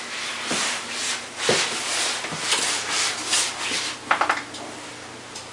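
Footsteps and the swish of a heavy winter coat as a man walks, about two steps a second, with a few light clicks about four seconds in.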